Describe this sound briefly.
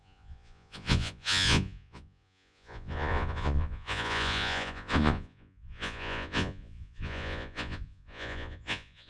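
Cordless drill driving screws through a metal hinge into a plywood bed frame, in a series of short bursts, with knocks of the plywood being handled.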